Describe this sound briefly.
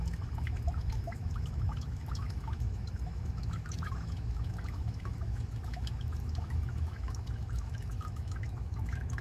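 Water trickling and dripping, with many small irregular ticks over a steady low rumble.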